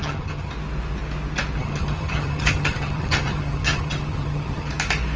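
Light plastic clicks and taps as an N-gauge model train car is handled and pushed along a plastic rerailer ramp onto the track: about ten scattered clicks, some in quick pairs, over a steady low hum.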